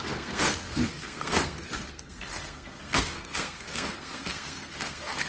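Rustling of nylon tent fabric and its carry bag as the folded tent is pressed down into the bag, with a few brief sharper scrapes and knocks.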